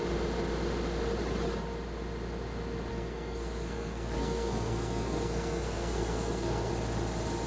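CNC router spindle spinning a 6-inch orbital sanding disc across a wood-and-epoxy slab: a steady whirring machine noise with a few steady whining tones. The sound changes abruptly about one and a half seconds in and again about four seconds in.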